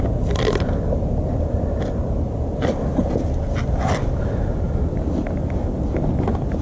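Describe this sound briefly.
Flat-head screwdriver poking and scraping in a narrow gap between a deck board and concrete, with scattered scrapes and clicks over a steady low rumble.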